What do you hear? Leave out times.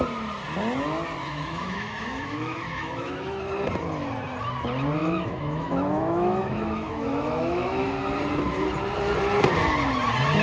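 Drift car's engine revving hard, its pitch climbing and dropping again and again as the car slides through a drift run.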